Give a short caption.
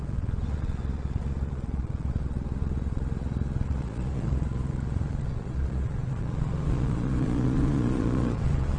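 Royal Enfield Classic 350's single-cylinder engine running under way, with strong wind buffeting the microphone.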